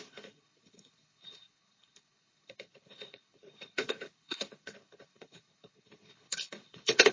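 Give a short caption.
Scattered faint clicks and light metallic taps as pliers, a small screwdriver and screws are worked by hand against a metal camera mounting plate.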